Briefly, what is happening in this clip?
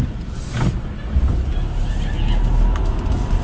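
Car driving on wet city streets.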